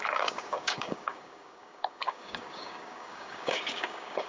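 Scattered clicks, taps and a short rattle of cables and connectors being handled as a 3D printer is hooked up to a laptop.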